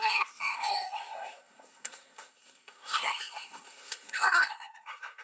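Women giggling and squealing with laughter in several bursts, the loudest a little before the end.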